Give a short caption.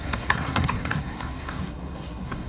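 Shimano Curado DC baitcasting reel being cranked by hand as braided line winds onto its spool.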